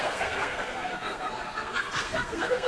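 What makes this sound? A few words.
audience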